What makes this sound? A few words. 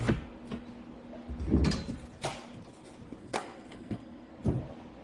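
hammer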